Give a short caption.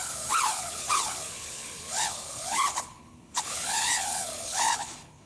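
Brushless motors of a 6S FPV racing quadcopter (iFlight XING 2207 1800kv) whining through a series of quick throttle punches, the pitch swinging sharply up and back down with each one.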